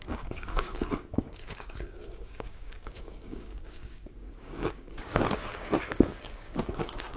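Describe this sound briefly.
Mouthfuls of powdery frozen ice being bitten and chewed close to the microphone: dense, irregular crunching and crackling.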